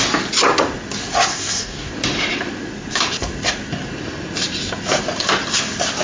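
Pages of a paperback colouring book being turned by hand: a series of short papery rustles and flicks, the sharpest near the start and about half a second in.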